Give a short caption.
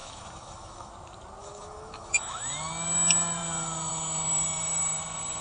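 Electric motor and propeller of an RC Icon A5 seaplane taxiing on water.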